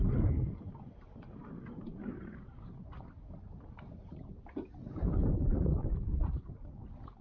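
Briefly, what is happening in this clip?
Wind and water noise around a small boat on open water.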